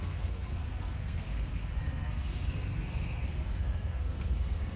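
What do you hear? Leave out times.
Outdoor forest ambience: a steady low rumble with a constant thin high-pitched tone over it, and a few faint short chirps.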